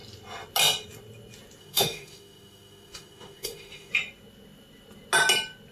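Metal fork and knife clinking and scraping against a porcelain plate while cutting a white sausage into pieces. The clinks come singly, about seven in all at uneven gaps, the loudest about half a second in and again a little past halfway.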